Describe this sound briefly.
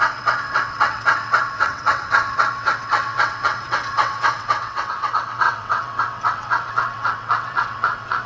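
Sound decoder in an HO-scale brass N&W K1 steam locomotive model playing steady, rhythmic exhaust chuffs with a hissing edge through the model's small onboard speaker as the engine runs.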